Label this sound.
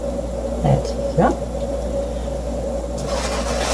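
food handling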